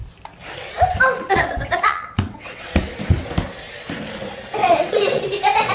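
People laughing, building up louder near the end, with a few short, sharp knocks and clicks in the middle.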